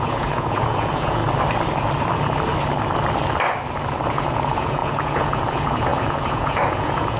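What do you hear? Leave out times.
Water boiling hard in a pot of spinach: steady bubbling with a few louder pops here and there.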